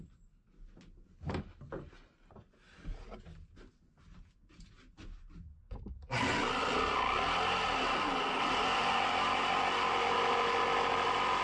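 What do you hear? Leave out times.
Pencil scratching on wood as a spoon outline is traced around a template on a board, with a few light knocks from handling.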